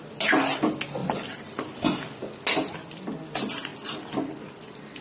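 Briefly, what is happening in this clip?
Spatula stirring thick, nearly dry chicken masala in a pan, with irregular scrapes and knocks of the spatula against the pan.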